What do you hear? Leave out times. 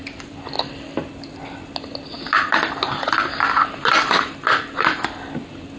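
A toddler eating yogurt with a plastic spoon.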